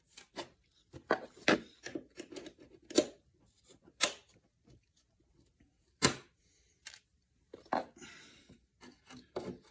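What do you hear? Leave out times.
Screwdriver and pliers prying small finish nails out from under a thin aluminum drip-edge strip on a wooden speaker baffle: irregular metal clicks, taps and scrapes.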